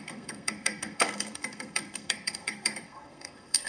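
Chipping hammer tapping rapidly on a fresh weld bead on a steel gear shaft, knocking off the slag: about six sharp, ringing metallic taps a second. They pause about three seconds in, then two more taps come near the end.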